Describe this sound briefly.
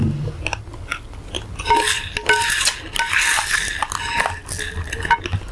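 Raw basmati rice being chewed, with many small sharp crunches of hard grains.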